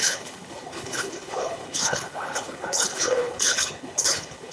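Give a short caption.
Shredded red cabbage being scraped with a wooden spatula out of a metal mesh strainer into a glass bowl.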